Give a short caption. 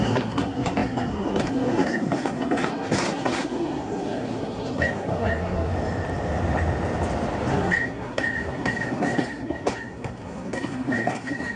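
Tatra trams rolling past on street track, wheels rumbling and clattering over the rails.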